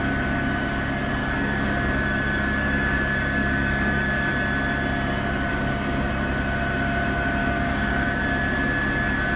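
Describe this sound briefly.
Helicopter noise: a steady turbine whine over the fast low chop of the rotor, running on unchanged.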